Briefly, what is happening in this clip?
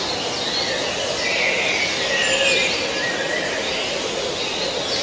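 Tropical nature ambience.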